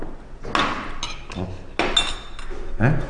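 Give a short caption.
A metal serving spoon and cutlery clinking against china plates and serving dishes during food serving.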